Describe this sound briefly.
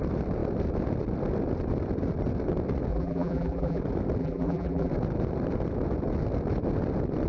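Loud, steady wind rush over the microphone of a motorcycle cruising in sixth gear, with the ride's noise blended underneath and no distinct engine note standing out.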